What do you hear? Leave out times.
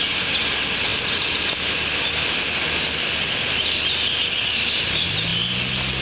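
Outdoor ambience in the rain: a steady hiss under a continuous chatter of distant songbirds chirping.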